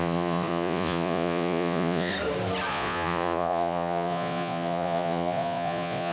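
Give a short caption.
Rally car engines at high revs as the cars pass.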